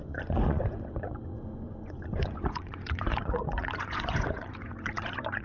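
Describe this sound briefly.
Water gurgling and sloshing around a camera held underwater by a swimming freediver.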